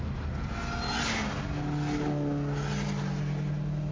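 Chevrolet Nova muscle car's engine heard from inside the cabin, pulling under acceleration: its pitch climbs over the first second or so and then holds steady.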